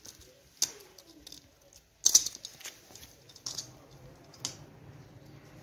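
Scattered sharp clicks and light knocks, the loudest a short clatter about two seconds in, as a puppy mouths a small plastic object and noses about on stony dirt.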